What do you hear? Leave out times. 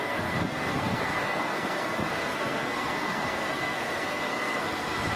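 NSB Type 75 electric multiple unit running slowly into the station, a steady hum with a thin high tone throughout, while wind buffets the microphone.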